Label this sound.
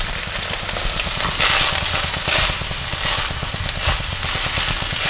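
stir-frying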